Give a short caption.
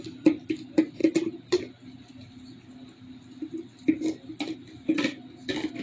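German Shepherd licking and gnawing a nearly empty plastic Jif peanut butter jar: rapid, irregular clicks and taps of teeth and tongue against the plastic, in clusters with short pauses.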